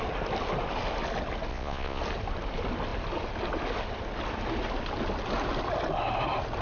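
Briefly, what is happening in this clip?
Wind rumbling on the microphone over sea waves washing against shoreline rocks.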